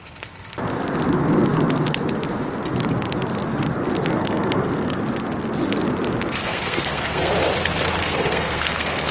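Brush fire of dead branches and leaf litter crackling and popping. About half a second in, a much louder steady rush of burning comes in, with sharp pops scattered throughout.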